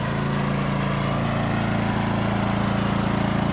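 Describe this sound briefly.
Craftsman riding lawn tractor's engine running steadily as the tractor drives along.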